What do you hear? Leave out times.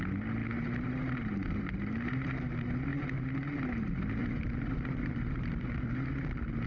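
Dirt bike engines accelerating and riding across sand, the engine note rising and falling repeatedly as the throttle is worked, over a heavy low rumble.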